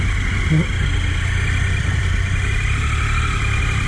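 Motorcycle engine running steadily at low speed, with no rise or fall in revs.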